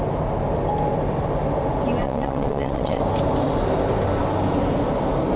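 Steady road and engine noise inside the cabin of a Ford Ranger Bi-Turbo pickup, with its 2.0-litre twin-turbo four-cylinder diesel, cruising at expressway speed.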